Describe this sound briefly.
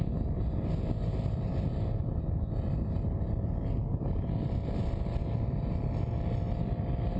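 A vehicle engine running steadily at constant speed: a continuous drone whose pitch creeps up slightly.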